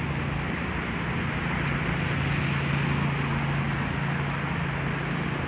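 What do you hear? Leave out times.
City street traffic: vehicle engines running with a steady low hum under the noise of passing cars.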